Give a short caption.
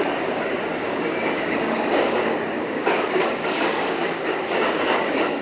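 R46 subway train on the A line running along the platform and slowing, its wheels clattering rapidly over the rail joints.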